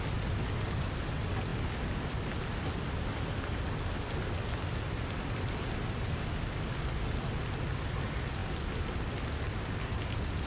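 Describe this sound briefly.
Steady rain falling.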